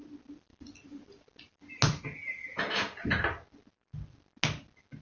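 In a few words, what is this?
plastic construction toy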